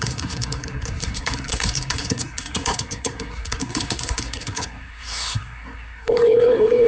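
Computer keyboard typing, a quick irregular run of key clicks for about six seconds. About six seconds in, a steady telephone line tone starts and holds.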